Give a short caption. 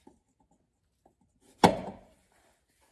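Irregular plastic clicks, knocks and scraping as a flat-blade screwdriver pries push-pin clips out of a Lexus RX350's plastic engine undercover.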